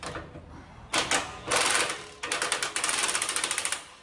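A wrench clicking as it backs out a front differential mount bolt: a few separate clicks, then two runs of fast, even clicking.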